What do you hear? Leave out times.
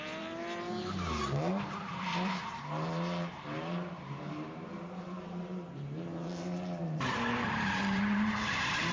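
Drift cars, BMW E30 3 Series among them, sliding through a track: engines revving hard and dropping back in quick swells, with long stretches of tyre squeal from the sliding rear wheels. The sound cuts abruptly a few times from one pass to the next.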